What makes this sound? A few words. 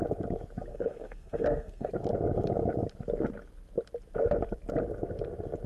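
underwater water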